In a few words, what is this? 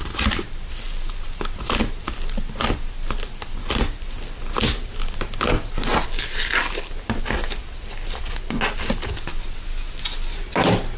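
slime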